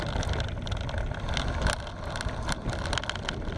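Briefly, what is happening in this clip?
Mountain bike riding fast down a dirt forest singletrack: tyres rumbling over the ground, chain and frame rattling with frequent clicks and knocks, and wind buffeting the camera's microphone.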